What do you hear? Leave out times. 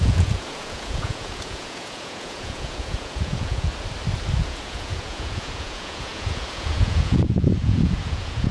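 Wind rustling the leaves of a forest canopy in a steady rush.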